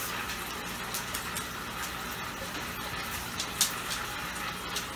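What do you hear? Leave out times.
Aquarium filter water running and splashing steadily into a tank whose water level is lowered for a water change, over a low steady pump hum. A few small handling clicks.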